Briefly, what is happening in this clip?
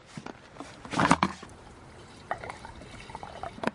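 Knocks and clicks of a plastic gas can and fuel cap being handled while filling the snowblower.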